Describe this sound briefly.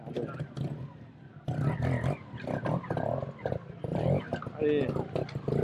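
A trials motorcycle engine running over a rocky section, with spectators' voices around it.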